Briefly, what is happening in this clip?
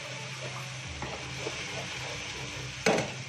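Steel ladle stirring thick yogurt-and-besan gravy in a hot nonstick kadai over a steady sizzle. The gravy is stirred nonstop so the yogurt does not split.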